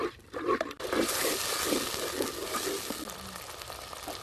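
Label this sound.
frying food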